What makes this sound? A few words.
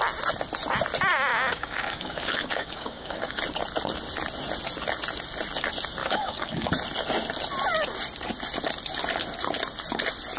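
puppy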